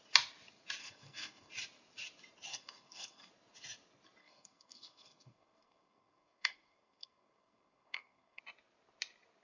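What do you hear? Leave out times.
Brass screw threads of an antique binocular's lens cell being turned by hand: two long runs of quick, faint metallic clicks and scraping, with a single louder knock between them.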